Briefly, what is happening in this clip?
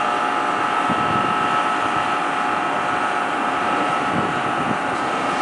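New Jersey Transit MultiLevel passenger train rolling slowly along the track, a steady mechanical hum with a constant high-pitched whine.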